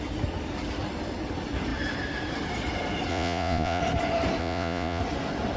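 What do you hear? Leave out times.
A freight train of tank wagons rolling past at speed: a steady rumble of wheels on rail with rhythmic clicks over the rail joints.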